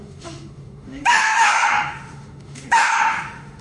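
A dog barks twice, two drawn-out barks about a second and a half apart, each fading away.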